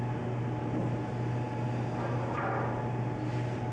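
A steady low hum under faint room noise, with a brief faint sound about two and a half seconds in.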